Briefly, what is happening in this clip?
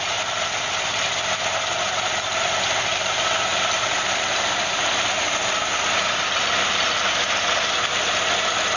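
Mini combine harvester's engine running steadily as the machine cuts and threshes wheat: a continuous, even machine drone.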